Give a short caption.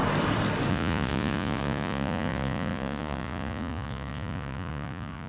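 Road traffic: motor vehicles passing on a street.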